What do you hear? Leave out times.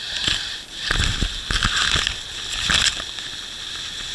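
Underwater sound heard through a fishing camera's housing: a steady watery hiss with many scattered sharp clicks.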